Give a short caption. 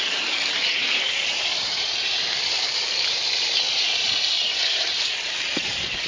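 Water from an open garden hose at ordinary tap pressure spraying onto a dirt bike and splattering off its plastics, wheel and ground, a steady hiss, rinsing off soap foam and loosened mud.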